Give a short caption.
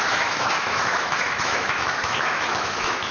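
An audience applauding, starting all at once and going on steadily.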